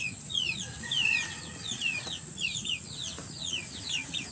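Chicks peeping: a steady string of high, short, falling peeps, two or three a second.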